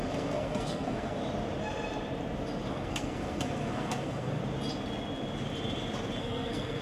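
Mirchi bajji frying in a kadai of hot oil: a steady sizzling, rushing noise with a low rumble under it, broken by a few sharp clicks and clinks of the metal slotted spoon.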